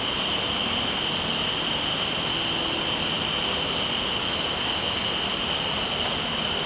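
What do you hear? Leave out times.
Jungle insect chorus: several steady, high-pitched insect drones at different pitches.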